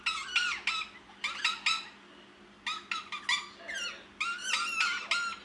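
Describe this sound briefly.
Indian ringneck parakeets chattering.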